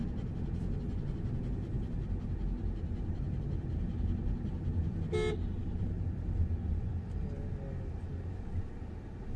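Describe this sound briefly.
Steady road and engine rumble inside a Tata Altroz's cabin, growing quieter as the car slows down.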